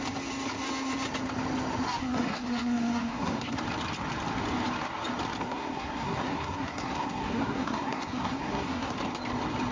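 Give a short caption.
Train rolling along the track: a steady rattling of wheels and running gear.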